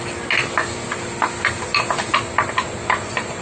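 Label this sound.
cooking pot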